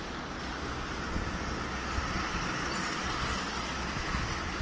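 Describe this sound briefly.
Several battery-powered toy trains running on plastic track: a steady whir of small motors and plastic wheels with a constant light clatter of clicks over the track joints.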